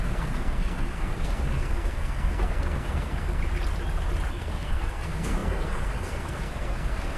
Making a little pause drinking a coffee on the patio.
Wuppertal, Germany, 1 August 2013